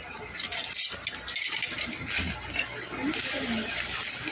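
Metal tongs clinking and scraping on the wire mesh of a charcoal grill as slices of meat are turned, a few scattered clicks.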